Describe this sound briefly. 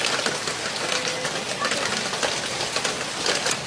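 Heavy rain falling steadily on paving and garden plants.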